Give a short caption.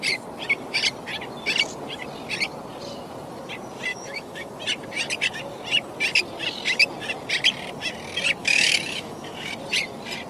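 A flock of monk parakeets (Quaker parakeets) calling.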